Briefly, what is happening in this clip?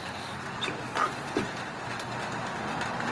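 Low, steady background noise.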